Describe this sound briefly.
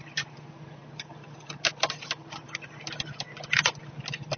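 Scattered small clicks and taps from handling multimeter test probes, wires and the speaker's plastic casing, over a faint steady low hum.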